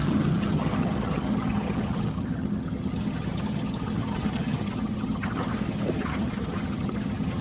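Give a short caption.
Small boat outboard motor running steadily.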